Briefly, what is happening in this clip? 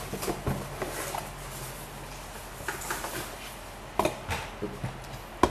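A large cardboard keyboard box being opened and unpacked by hand: scattered rustles, taps and knocks.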